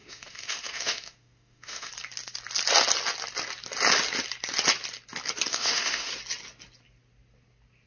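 Clear plastic garment bag crinkling as it is handled and opened to take out a shirt. The crinkling comes in bursts with a short pause about a second in, is loudest in the middle, and dies away near the end.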